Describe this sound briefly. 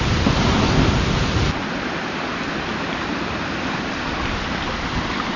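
Wind rumbling on the microphone over a steady wash of water noise at the river's edge.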